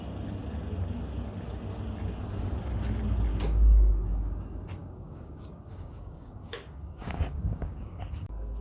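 La Cimbali M39 espresso machine pulling a shot: the pump hum runs steadily, then stops a little over three seconds in with a dull thump. A few sharp clicks and knocks follow as the glass is lifted off the steel drip tray.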